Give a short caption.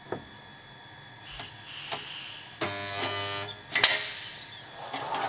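Suspended resistance spot-welding gun with copper electrode arms working on galvanized steel frame profile.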